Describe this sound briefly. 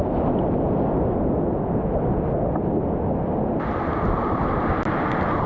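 Whitewater rushing and splashing around a kayak running a rapid, a loud, steady, muffled rush.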